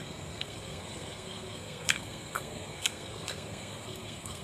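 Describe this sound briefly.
Wet, sharp mouth clicks and smacks now and then from someone chewing big steamed momos, over a steady pulsing chirr of crickets.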